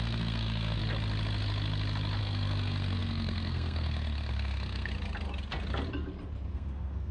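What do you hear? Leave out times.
An engine runs steadily at idle.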